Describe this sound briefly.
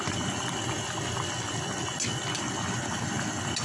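Pot of chicken tinola boiling on the stove, a steady hiss of bubbling broth, with a metal ladle clinking against the pan a few times.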